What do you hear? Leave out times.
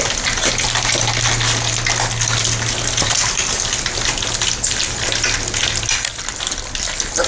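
A litter of three-week-old German Shorthaired Pointer puppies lapping and slurping wet mash from a tray: a dense, steady crackle of small wet smacks and licks, with a few sharper clicks.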